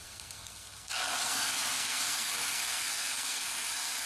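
Boiled masoor dal poured into hot oil with fried onions and tempering spices: a sudden loud sizzle about a second in, then a steady hiss that slowly eases. Before it, faint frying with a few light clicks.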